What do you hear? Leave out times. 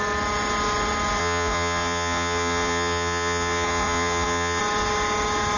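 CNC router spindle running steadily as its bit carves a relief into a block, a steady whine made of several tones.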